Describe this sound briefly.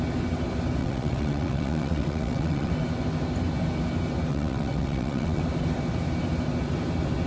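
Steady machinery hum with a constant low tone and a rumble beneath it, unchanging throughout.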